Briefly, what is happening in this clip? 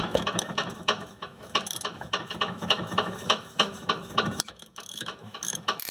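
Hand socket ratchet clicking as it backs out a 14 mm brake caliper bolt, in repeated runs of sharp clicks.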